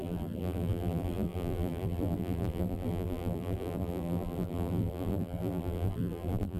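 Wind rushing over the microphone of a mountain bike ridden along a road: a loud, steady low rumble.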